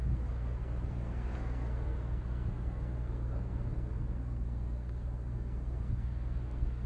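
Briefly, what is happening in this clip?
Low, steady engine drone of a large general cargo ship under way, heard across the water.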